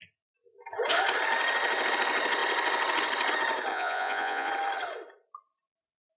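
Electric sewing machine stitching a seam through two layers of cotton. It speeds up quickly about half a second in and runs at a steady pace. It eases off slightly near the end and stops about five seconds in.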